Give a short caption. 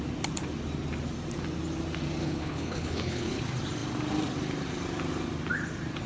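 A vehicle engine running steadily as a low rumble.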